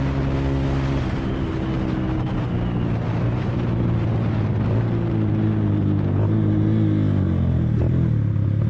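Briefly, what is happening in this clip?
Honda Invicta 150's single-cylinder four-stroke engine, breathing through a 28 mm Mikuni racing carburettor and a modified exhaust, pulling at full throttle through the gears. The revs climb and drop sharply at each of four upshifts, hold high near top speed of about 100 km/h with wind rushing past.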